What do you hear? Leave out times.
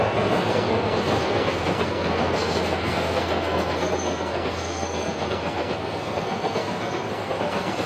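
A train running past, a continuous loud rumble and rattle of wheels on rails for the whole stretch.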